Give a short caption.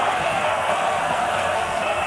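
Stadium crowd noise from a large football crowd.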